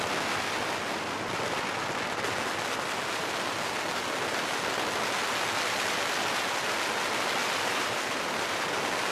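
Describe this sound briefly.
Strings of firecrackers going off without a break, the bangs so rapid that they merge into one steady, dense crackle.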